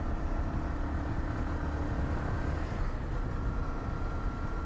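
Yamaha R15M's single-cylinder engine running steadily while riding, under heavy wind noise on the microphone. The engine's steady note shifts slightly about three seconds in.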